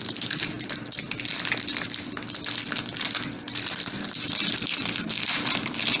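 Plastic snack-cake wrapper crinkling in irregular crackles as it is handled and opened by hand.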